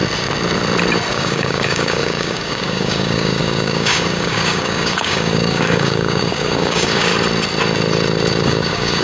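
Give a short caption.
Domestic tabby cat purring steadily up close, a continuous low rumble with a faint pulsing texture. Scattered light clicks and rustles run through it.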